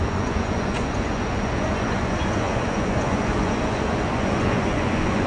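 Steady outdoor city background: a low, even hum like distant traffic, with faint voices of passers-by and a thin, steady high-pitched tone.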